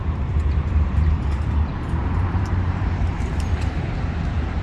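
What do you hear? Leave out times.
Steady road traffic: cars running past in a continuous low rumble.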